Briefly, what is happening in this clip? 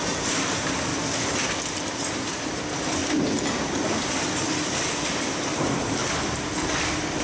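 Hydraulic demolition excavators working on a reinforced-concrete building: a steady machine drone with continual crackling and clattering as concrete is crushed and rubble falls.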